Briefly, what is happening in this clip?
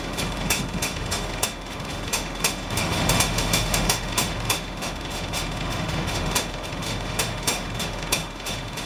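Farmall Super H's four-cylinder engine idling steadily through its vertical exhaust stack, with the hinged rain-cap flapper on top ticking and chattering rapidly as the exhaust pulses lift it.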